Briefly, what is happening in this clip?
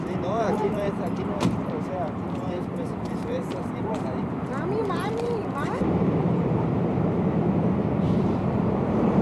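Outdoor background noise through a camcorder's built-in microphone: a steady hiss with faint, distant voices coming and going.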